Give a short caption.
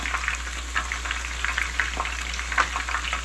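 A fillet knife cutting raw fish on a plastic cutting board, with small taps and clicks over a steady crackling hiss.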